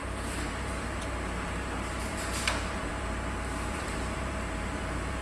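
Steady low hum of room machinery, with a few faint light clicks, the clearest a little under three seconds in.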